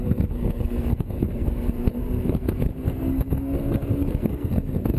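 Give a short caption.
Honda S2000's 2.0-litre four-cylinder engine heard from inside the cabin under hard track driving.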